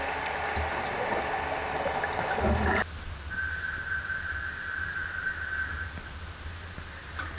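Muffled sound of water heard through a camera just under the surface, a busy sloshing noise over a low rumble. About two and a half seconds in it cuts to open air on a boat at sea, with a low rumble and a faint steady high tone lasting a couple of seconds.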